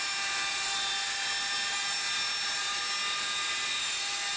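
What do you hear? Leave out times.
Electric motor of a haleem blending machine, mounted on the lid of a large aluminium degh, running with a loud, steady high whine.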